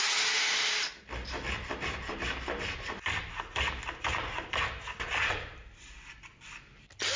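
Drill press running as it bores into a wooden block, a steady whir that stops a little under a second in. Then a small hand plane shaving the end of a wooden rail held in a vise, a string of short, irregular rasping strokes. A steady hissing whir starts again near the end.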